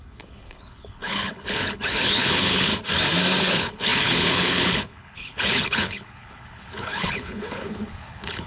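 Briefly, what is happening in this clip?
Redcat Gen8 scale RC rock crawler's electric motor and geared drivetrain whining in short on-off bursts as the throttle is worked while it crawls over rocks.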